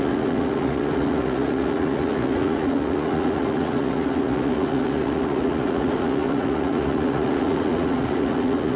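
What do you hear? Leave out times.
Loud, steady mechanical hum with a low two-note drone, from a motor or fan running close by.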